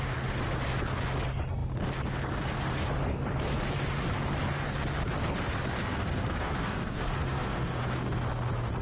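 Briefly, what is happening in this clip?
Kawasaki motorcycle engine droning at a steady cruising speed, under loud wind rushing over the microphone.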